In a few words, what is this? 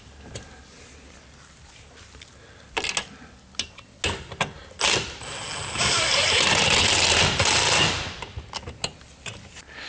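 impact driver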